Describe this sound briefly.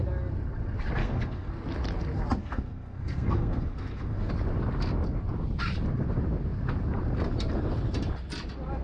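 A boat's engine running with a steady low hum, with wind buffeting the microphone. Scattered knocks and rustles of handling gear and a fish come on top of it.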